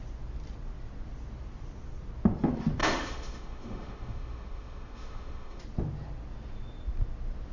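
A metal scoop knocking on and tipping powder into a clear plastic measuring tub: a cluster of knocks and a short rush of pouring about three seconds in, then a few light clicks, over a steady low hum.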